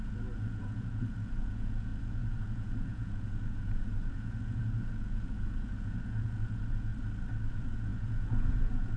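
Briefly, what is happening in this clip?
Iveco Daily 4x4's diesel engine pulling under load as the van crawls up a steep, rocky slope. It is a low rumble that swells and eases.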